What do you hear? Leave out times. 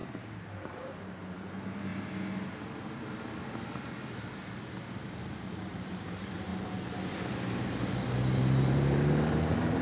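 A 1963 Ford Galaxie 500's Ford 427 V8 running loudly up close.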